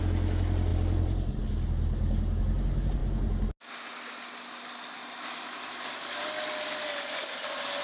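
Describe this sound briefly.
4x4 engine running steadily on a muddy forest track.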